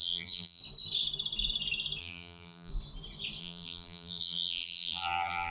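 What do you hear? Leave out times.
Several songbirds singing at once in a dense chorus of overlapping high, rapidly warbling phrases.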